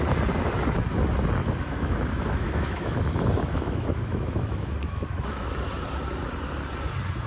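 Wind rushing over the microphone on a moving motor scooter, over the low rumble of the engine and the road. The noise eases off a little towards the end.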